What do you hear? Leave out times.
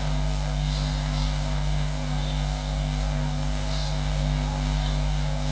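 Steady electrical mains hum, low and buzzy with many overtones, running unchanged through the audio feed. Faint short high chirps are scattered over it.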